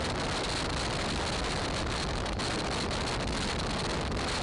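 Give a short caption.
Loud, steady wind noise buffeting the microphone of a camera on a moving motorcycle, with the motorcycle's engine running underneath at cruising speed.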